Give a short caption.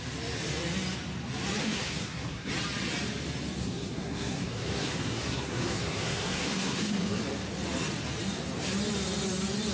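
Several 85cc two-stroke motocross bikes racing together, their engines revving up and falling back over and over as they take the jumps and turns.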